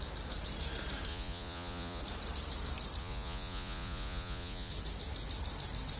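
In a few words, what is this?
ticking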